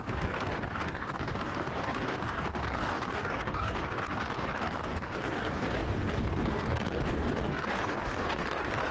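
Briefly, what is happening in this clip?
Wind buffeting the microphone over the steady rushing road and engine noise of a moving vehicle.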